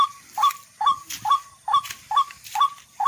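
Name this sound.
rail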